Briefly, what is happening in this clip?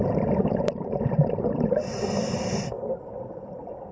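Scuba divers breathing through regulators underwater: four long gushes of exhaled bubbles, three of them ending in a short high hiss, over steady underwater noise.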